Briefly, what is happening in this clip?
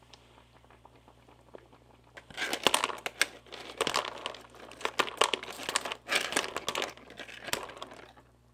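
Kitchen cooking sounds at the stove.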